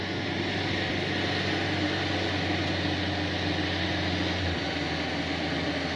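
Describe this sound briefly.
Yanmar YH-series rice combine harvester running.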